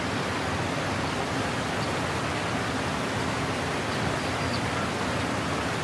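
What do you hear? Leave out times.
Steady rushing noise of swollen floodwater flowing past.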